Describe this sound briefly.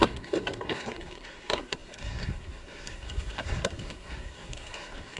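Mountain bike rolling over a rough, dry trail: irregular cracks, clicks and rattles from twigs, stones and the bike.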